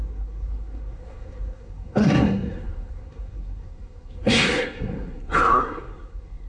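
A man's sharp, forceful exhales with the effort of cable chest fly repetitions: three breaths, about one and a half seconds in, near the middle, and a second later.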